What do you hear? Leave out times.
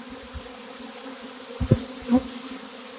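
Honey bee swarm buzzing: the steady hum of many bees in flight around a clustering swarm.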